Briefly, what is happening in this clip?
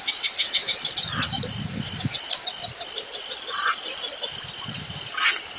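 Insects trilling: a steady high-pitched buzz.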